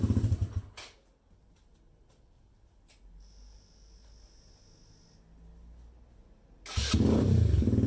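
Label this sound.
motorcycle exhaust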